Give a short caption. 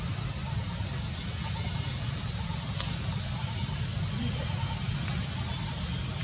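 Outdoor forest ambience: a steady high-pitched insect drone that slowly swells and dips, over a low steady rumble.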